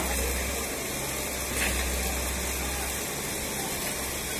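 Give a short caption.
Backhoe loader's diesel engine running steadily.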